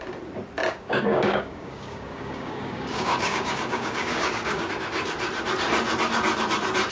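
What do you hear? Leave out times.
A wooden part being hand-sanded with a sheet of sandpaper.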